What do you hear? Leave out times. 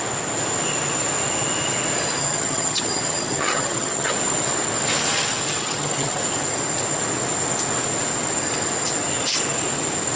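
Steady, high-pitched insect trill over faint background hiss.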